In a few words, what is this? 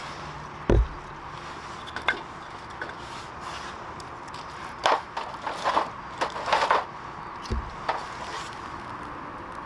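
firewood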